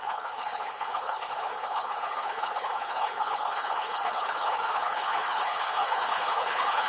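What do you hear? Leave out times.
A DCC sound decoder in a model Class 47 diesel locomotive plays the engine's cold start through the model's small speaker.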